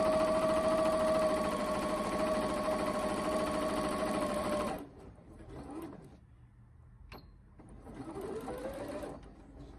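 Janome 1030MX computerized sewing machine stitching a straight seam: its motor runs at a steady whine for about five seconds and stops suddenly. After a click, it starts again, rising in pitch, and stops after about a second.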